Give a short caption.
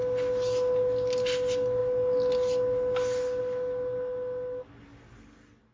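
Jaguar rear parking-sensor warning tone held as one steady, unbroken beep, the continuous signal that an obstacle is in the closest zone behind the car.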